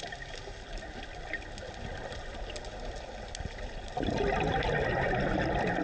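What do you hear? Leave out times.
A scuba diver breathing through a regulator underwater.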